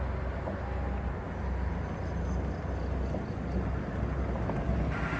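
Steady highway traffic noise from buses and trucks passing on a toll road, a low rumble that turns louder and hissier near the end.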